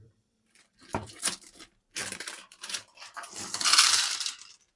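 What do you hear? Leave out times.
Plastic pasta bag crinkling and dry pasta pouring out into a container, in a series of short bursts with pauses between them.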